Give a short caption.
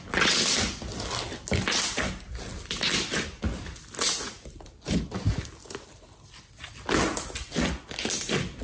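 Thick slime being squished, pressed and folded by hand: a run of irregular wet squelches, some much louder than others.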